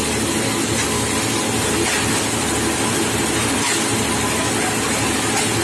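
Steady drone of heavy machinery running, with a few faint knocks about one and a half and three and a half seconds in.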